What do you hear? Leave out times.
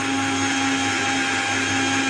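Sujata mixer grinder motor running steadily with a high whine as it purées cooked cauliflower.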